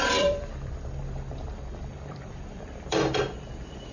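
A pot of masoor lentils, potatoes and water simmering at a light boil, with a brief clatter about three seconds in.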